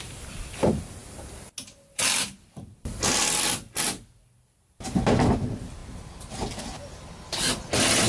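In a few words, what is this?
power tool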